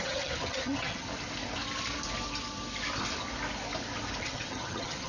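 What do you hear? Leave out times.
Water running from a tap.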